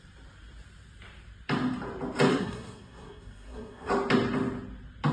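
A series of sharp metal knocks and clanks, starting about one and a half seconds in, as a caster wheel's steel mounting bracket is pushed and knocked into place on a metal cart base frame; each knock rings briefly.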